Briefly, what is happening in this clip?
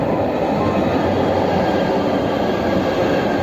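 JR Shikoku 8600 series electric train pulling into the platform: its wheels rumble on the rails, with several steady high-pitched whines over the rumble.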